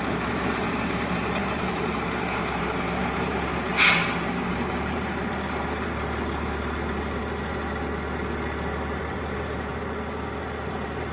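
Heavy tipper truck's diesel engine running steadily as it drives slowly on gravel, with one sharp air-brake hiss about three and a half seconds in.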